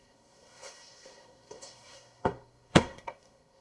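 Heavy cast iron skillet set down on a glass-top electric stove: two hard clunks about half a second apart, the second louder, with a few light knocks around them.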